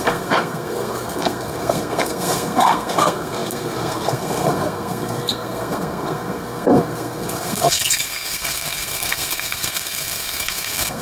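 Molded pulp packing inserts scraping and squeaking as they are pulled off a plastic-wrapped coffee maker, with one sharp knock about six and a half seconds in, followed by plastic wrap crinkling.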